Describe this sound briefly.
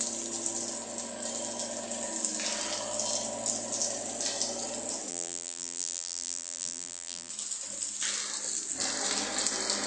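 Heavy rain falling steadily.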